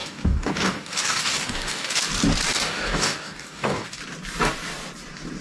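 Plastic packaging crinkling and items being shifted about inside a large cardboard box, in irregular rustles and light knocks.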